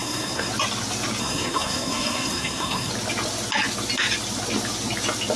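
Ripe plantain slices frying in hot oil in a pot: a steady sizzle with small crackles. Two sharp clicks of a spatula against the pot come about three and a half and four seconds in.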